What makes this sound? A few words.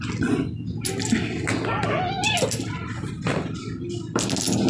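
kitten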